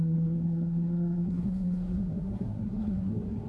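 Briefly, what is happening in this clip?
Cabin noise of an Airbus A330-200 taxiing: a steady rumble and whine from the jet engines.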